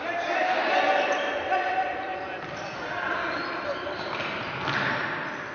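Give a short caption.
Indoor football match in a reverberant sports hall: the ball being kicked and bouncing on the wooden floor.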